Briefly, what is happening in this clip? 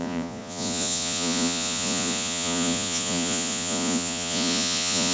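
Marinated boti tikka skewers sizzling in hot oil in a non-stick frying pan.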